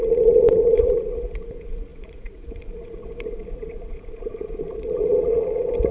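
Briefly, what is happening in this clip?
Underwater sound picked up by a camera in its waterproof housing.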